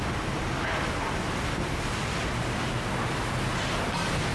Ln., Sec., Roosevelt Rd. - At the construction site next to the park
At the construction site next to the park, traffic sound, Construction noise
Zoom H4n + Rode NT4
Zhongzheng District, Taipei City, Taiwan